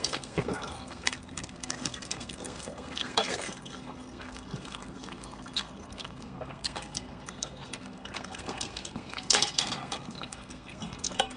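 Close-up eating sounds of chicken curry and rice eaten by hand: chewing, smacking and tearing meat, with scattered light metallic clinks on steel plates.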